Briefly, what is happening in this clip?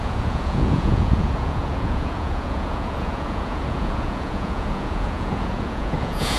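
Keikyu 2000 series electric train standing at the platform, its equipment running with a steady low hum.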